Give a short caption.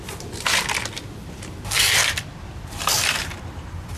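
The plastic remains of an Impress table fan being smashed and crushed on concrete.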